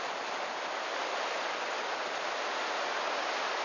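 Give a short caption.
Steady rushing of river water, an even hiss with no distinct events.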